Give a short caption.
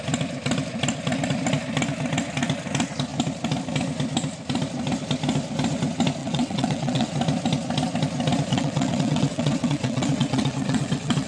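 Harley-Davidson Fat Bob's V-twin engine, fitted with a Screamin' Eagle Stage IV kit and Vance & Hines Big Shot Staggered exhaust, idling with a loud, rapid, uneven pulsing beat.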